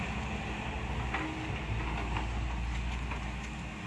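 Diesel engines of hydraulic excavators, a Kobelco and a SANY among them, running steadily as they dig in mud: an even, low drone.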